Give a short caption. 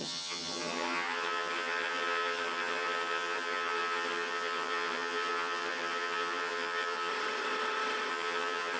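Milling machine spindle starting up with an end mill in it.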